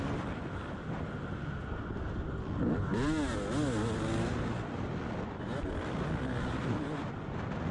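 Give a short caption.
Dirt bike engine at racing speed on a motocross track, its pitch climbing and dropping over and over as the rider works the throttle and gears, with wind hissing over the helmet-mounted camera.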